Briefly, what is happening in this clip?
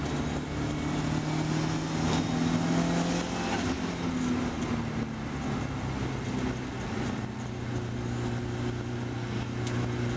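Car engine heard from inside the cabin, driven hard around a race circuit. The revs climb in long pulls and drop back at gear changes and lifts, over steady road and wind noise.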